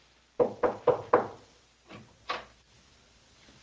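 Four quick knocks on a wooden door, followed about a second later by two fainter clicks as the door is opened.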